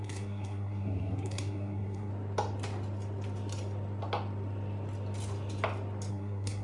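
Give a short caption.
Metal tongs and a fork clicking and scraping against a metal roasting tray as chicken pieces are turned over.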